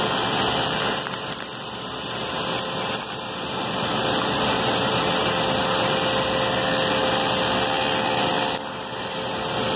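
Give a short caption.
Spindle shaper running steadily with a constant whine while a curved trim piece is fed past its cutter head, guided by a bearing riding on a screwed-on template.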